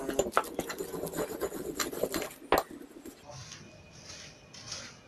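Wooden rolling pin rolling dough under a clear plastic sheet: quiet scraping and crinkling of the plastic with small clicks. A sharp knock comes just before the halfway point as the pin is set down on the table, followed by softer rustles of the plastic.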